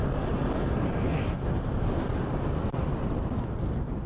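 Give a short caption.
Wind rumbling on the microphone of a riding Yamaha R15 V3 motorcycle, with its 155 cc single-cylinder engine running steadily underneath.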